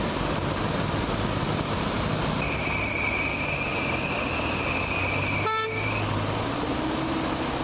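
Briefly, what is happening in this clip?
Steady hiss of heavy rain and road traffic on flooded streets.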